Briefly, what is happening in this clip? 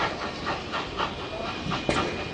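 NSW 59 class steam locomotive 5910 working a train.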